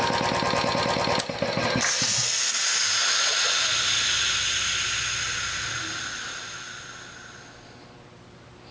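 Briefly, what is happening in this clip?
1967 Kellogg-American 5 hp belt-driven piston air compressor running with a fast steady pumping beat.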